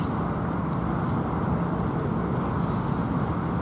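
Steady outdoor background rush with a faint low hum, with a few faint small ticks and short high chirps over it.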